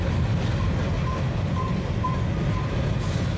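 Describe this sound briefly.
Freight train of covered hopper cars rolling steadily past: a continuous rumble of steel wheels on rail with irregular clatter.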